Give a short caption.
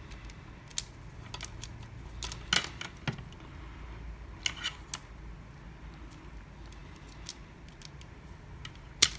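Scattered clicks and snaps of hand work on mains wiring: a Kincrome automatic wire stripper clamping and stripping cable, and small plastic plug-housing parts being handled.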